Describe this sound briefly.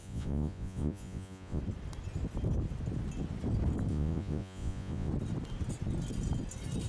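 Gusty wind buffeting the camera's microphone: a low, uneven noise that rises and falls with the gusts.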